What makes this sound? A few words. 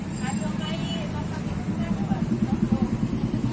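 traffic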